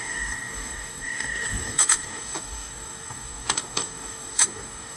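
Sharp clicks from a Toshiba laptop being operated: a quick double click about two seconds in, then three single clicks, over a faint steady hum.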